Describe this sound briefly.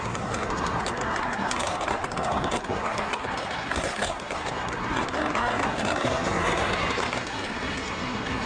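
Continuous rushing noise of a bicycle ride along an asphalt street on a Brompton folding bicycle: wind on the microphone mixed with tyre and road noise.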